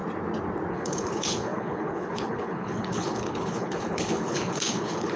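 Origami paper rustling and crinkling as it is folded and creased by hand: scattered short crackles, one sharper about four and a half seconds in, over a steady low background hum.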